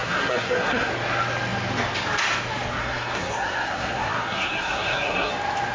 Aly., Ln., Tonghua St. - Walking in a small alley
Walking in a small alley, There are nearby temple festivals
Sony Hi-MD MZ-RH1 + Sony ECM-MS907